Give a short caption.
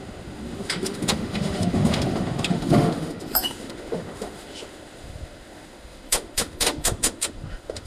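A hammer striking steel at a truck's leaf spring hanger.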